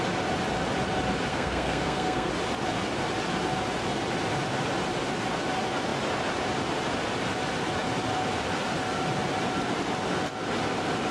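Steady loud machinery noise from a running plastic-flake color sorting line, a broad rushing hiss with a faint steady whine over it.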